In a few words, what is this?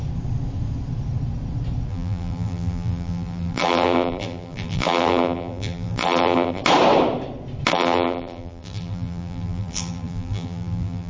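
pistol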